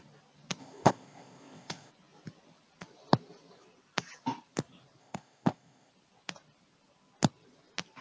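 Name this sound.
clicks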